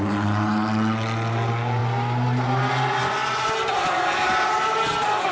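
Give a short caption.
Several IMSA sports-prototype and GT race car engines at speed along the front straight, loud and continuous. The overlapping engine notes rise and fall in pitch as the cars pass one after another.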